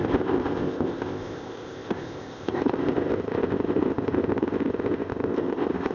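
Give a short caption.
Fireworks grand finale: a dense, continuous barrage of overlapping bangs and crackling.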